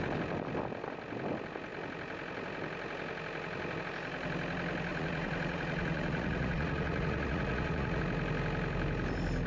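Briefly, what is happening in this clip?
Case IH 35B compact tractor engine running while the front-end loader raises and tilts its bucket, the engine note shifting several times as the loader works.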